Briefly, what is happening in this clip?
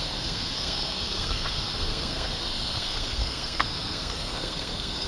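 Steady waterside ambience: low rumble of wind and lapping water with a constant high hiss, broken by a few faint clicks.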